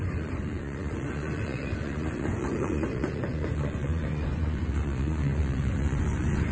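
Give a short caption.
Double-stack container train's well cars rolling past.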